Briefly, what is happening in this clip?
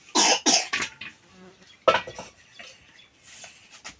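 Metal cookware being handled: scattered clinks and knocks of pots, lids and a spoon.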